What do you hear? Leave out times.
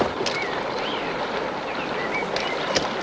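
Steady rushing of a stream, with a few faint short chirps and light clicks over it.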